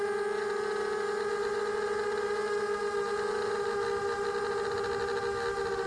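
Electric motors and propellers of a small RC drone flying low, heard from its onboard camera: a steady whine of several pitches that drift slightly as the throttle changes.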